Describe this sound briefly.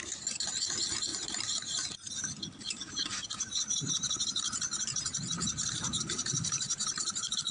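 Miniature wire whisk beating egg in a tiny bowl: rapid scratchy scraping strokes.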